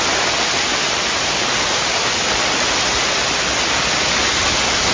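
Torrential rain with muddy floodwater rushing down the road and along the roadside gutter: a steady, even hiss of falling and running water.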